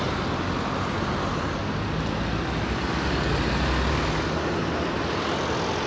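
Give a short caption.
Steady road traffic of cars, motorcycles and buses passing close by on a busy road.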